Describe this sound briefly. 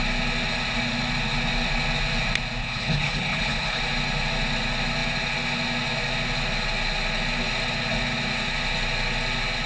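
CNC mill's spindle and end mill cutting an aluminium plate on a 2D adaptive clearing toolpath: a steady whine with several high tones held throughout.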